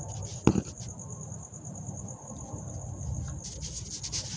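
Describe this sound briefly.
Crickets trilling in a steady, high, rapidly pulsing chorus. Scattered light clicks and a low rumble of handling noise sit underneath.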